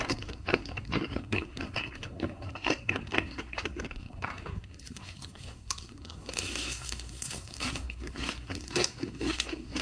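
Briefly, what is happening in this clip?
Close-miked eating: wet chewing of chewy tteokbokki rice cakes in spicy sauce, and crunchy bites of honey-glazed fried chicken, a dense run of small crunches and mouth clicks.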